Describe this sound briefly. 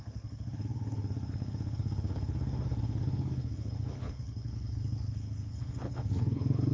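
Domestic cat purring right against the microphone.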